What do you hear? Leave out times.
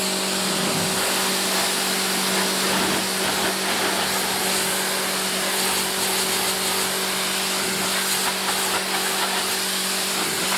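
High-pressure washer spraying water onto a mud-caked car body: a steady hiss of spray over the constant hum of the washer's motor and pump.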